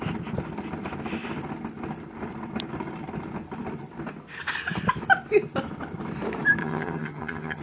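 Gerbil running in an orange plastic exercise wheel: the wheel spins with a steady rumble and rattle, broken by many irregular clicks and knocks.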